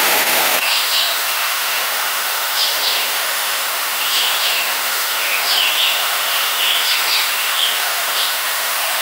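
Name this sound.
stream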